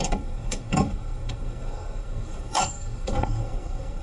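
Metal wrench clicking and clinking on a car battery terminal nut as the battery is disconnected: a few irregular light clicks, with one sharper clink about two-thirds of the way through.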